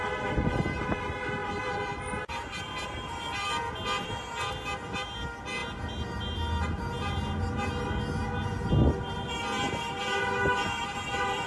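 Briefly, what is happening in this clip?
Many car horns in a slow convoy honking continuously, their tones overlapping.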